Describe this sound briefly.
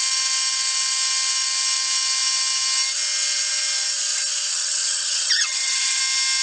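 Milling machine's end mill cutting a step into a steel vise jaw.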